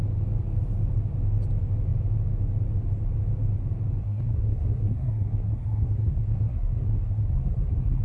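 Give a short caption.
Steady low rumble of a car travelling at highway speed, heard from inside the cabin.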